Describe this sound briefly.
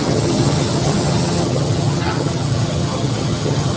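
Steam hissing steadily from LMS Coronation Class 4-6-2 no. 46233 'Duchess of Sutherland' as the locomotive stands at rest, over a steady low hum, with crowd chatter.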